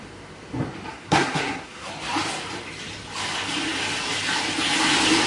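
A plastic bucket knocks down on a tiled floor about a second in, then water splashes and sloshes in the bucket as a mop is worked in it, growing louder and stopping near the end.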